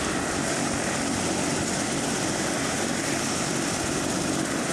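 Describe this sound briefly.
Turbine rescue helicopter running on the ground with its main rotor turning: a steady turbine whine over the rotor's rumble, holding level without rising or falling.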